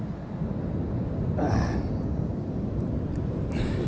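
Steady low rumble of wind buffeting the microphone, with ocean surf washing behind it. A brief, short sound breaks through just before halfway.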